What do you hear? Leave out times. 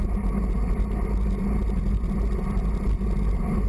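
Wind buffeting the microphone of a camera mounted on a road bike's handlebars while riding at speed: a loud, steady rumble.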